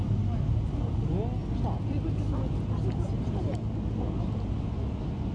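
Cars of a motorcade passing slowly, a steady low rumble of engines and tyres, with the chatter of onlookers' voices over it.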